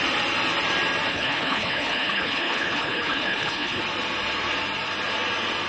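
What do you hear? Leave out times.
Hand-held hair dryer running steadily.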